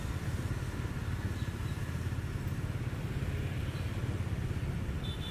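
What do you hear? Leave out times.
Steady hum of motorbike traffic riding past on a wet street.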